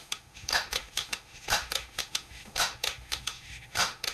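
Crosman Model 1400 .22 multi-pump air rifle being pumped: four sharp clacks about a second apart as the pump arm is worked and snapped shut, with lighter mechanical clicks in between.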